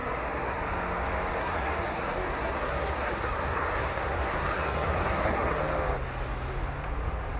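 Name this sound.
SUV engine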